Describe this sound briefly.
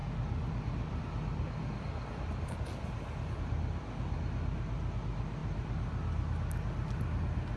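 New Intercity Fleet double-deck electric train moving slowly along the platform.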